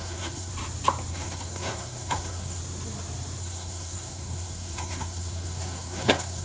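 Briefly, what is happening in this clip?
A few faint wooden clicks and knocks as a neck block is handled and set in place inside a resonator guitar body.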